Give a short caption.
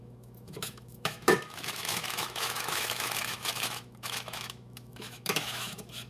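Metal kitchen tongs clicking and clinking against a plate as salad is served onto it: scattered sharp clinks, some ringing briefly.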